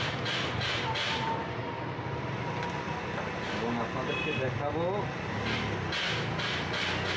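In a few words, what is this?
vehicle horn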